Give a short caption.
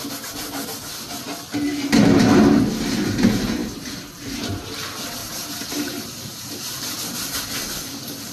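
Kitchen tap running into a stainless steel sink while a large metal tray is rinsed under it, with water splashing off the tray. Now and then there are sharp clanks of metal against the sink.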